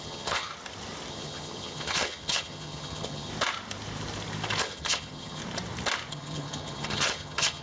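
X-Shot Insanity Berzerko foam dart blaster being primed and fired in turn: a series of sharp plastic snaps, nine in all, several coming in close pairs.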